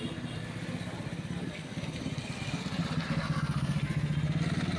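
A motorcycle engine running close by, its fast pulsing note growing louder from about three seconds in as it passes, loudest near the end.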